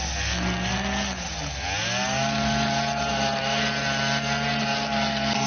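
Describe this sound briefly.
Petrol brush cutter (power scythe) running steadily while cutting grass.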